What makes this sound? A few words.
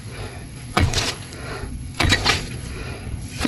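impacts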